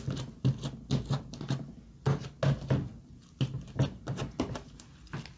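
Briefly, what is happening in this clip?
Glossy slime being kneaded, pressed and stretched by hand, giving irregular sticky clicks, pops and crackles.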